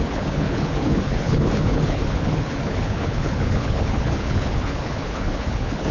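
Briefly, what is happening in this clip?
Steady rain falling, with low rumbles of distant thunder swelling several times.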